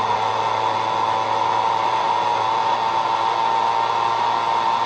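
Countertop blender running steadily on its frozen-drink setting, blending ice with chopped pineapple and orange juice into a slushy drink.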